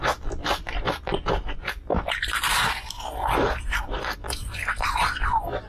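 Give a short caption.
Close-miked biting and chewing of hard ice: rapid, dense crunches of ice breaking between the teeth, with short pauses between bites.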